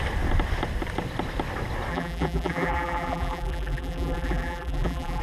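Fishing reel being cranked to retrieve a cast swimbait: a stream of small irregular clicks with a faint whir that comes and goes, over a low wind rumble on the microphone.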